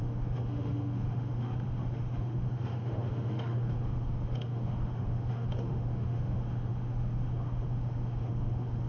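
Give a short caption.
Steady low hum over a background hiss.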